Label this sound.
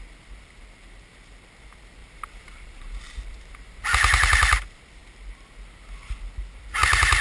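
airsoft gun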